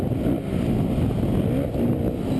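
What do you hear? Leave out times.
Motocross bike engine at race pace, heard close up from the rider's helmet camera, revving up and falling back again and again as the rider accelerates, shifts and rolls off through the track's corners and straights.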